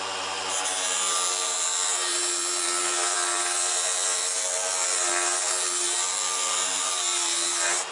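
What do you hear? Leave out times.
Mini wood lathe's small DC motor switched on and running with a steady whine. A small hand chisel scrapes the spinning fir blank in repeated bouts of cutting.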